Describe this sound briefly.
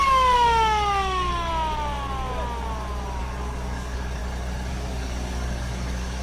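A boat's motor-driven siren winding down.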